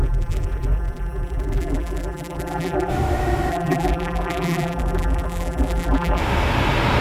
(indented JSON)
{
  "title": "The palace of students, Dnipro, Ukraine - The palace of students - Room 27 [Dnipro]",
  "date": "2017-05-26 15:30:00",
  "latitude": "48.46",
  "longitude": "35.07",
  "altitude": "100",
  "timezone": "Europe/Kiev"
}